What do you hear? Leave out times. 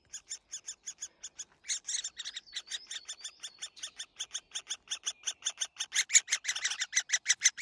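Great spotted woodpecker nestlings calling from inside their tree-hole nest.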